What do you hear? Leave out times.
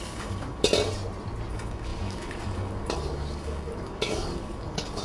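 Metal ladle scraping dry-roasted dried chilies and Sichuan peppercorns out of a wok into a small metal bowl, with a few scrapes and clanks of metal on metal over a steady low hum.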